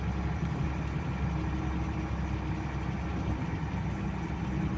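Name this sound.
truck engine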